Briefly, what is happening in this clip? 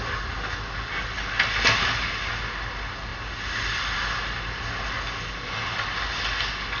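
Ice hockey rink sound: a steady hiss of skate blades on the ice.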